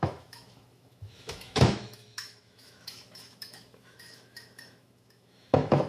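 A spoon knocking, clinking and scraping against a bowl as a noodle, soup and corn mixture is stirred together. The knocks are scattered, the loudest about one and a half seconds in, with a quick cluster of clatters near the end.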